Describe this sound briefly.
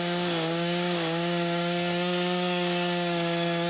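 STIHL MS251 two-stroke chainsaw revving up and cutting at full throttle through a dead tree trunk, its pitch sagging now and then under load.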